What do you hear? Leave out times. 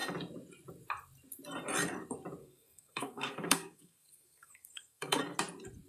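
Metal kitchen utensils clattering and scraping against a stainless-steel mixing bowl and a frying pan.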